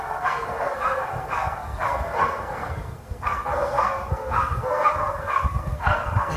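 A dog barking in short, repeated barks, with a brief pause about halfway through.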